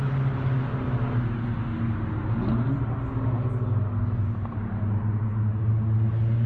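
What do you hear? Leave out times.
Track cars' engines: cars pull out of the pit lane with a low rumble.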